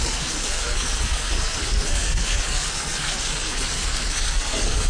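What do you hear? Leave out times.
Small creek running over rocks and spilling into a pool: a steady hiss of flowing water, with an uneven low rumble underneath.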